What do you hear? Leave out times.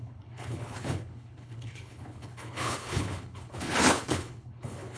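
Cardboard shipping box being opened by hand: the flaps scraping and rustling in several bursts.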